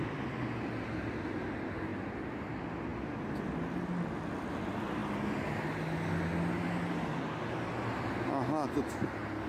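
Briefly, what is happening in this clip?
Steady road traffic on a wide multi-lane city avenue.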